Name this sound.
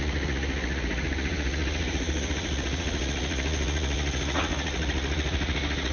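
engine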